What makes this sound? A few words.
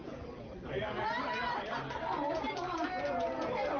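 crowd chatter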